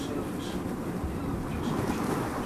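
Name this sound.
rushing noise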